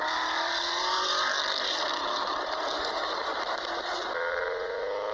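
Recorded car engines accelerating, their pitch climbing steadily: first a Porsche Cayenne, then, after an abrupt cut about four and a half seconds in, a Subaru Forester, played as car-sound quiz clips.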